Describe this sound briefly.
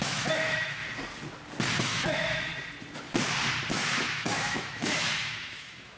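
Boxing gloves and kicks smacking against focus mitts, sharp slaps at irregular intervals, often in quick combinations of two or three, each ringing out in a reverberant gym hall.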